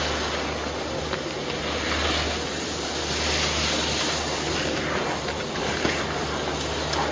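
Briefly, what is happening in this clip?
Wind rushing over the microphone and skis hissing over packed snow as the camera skis along behind a skier.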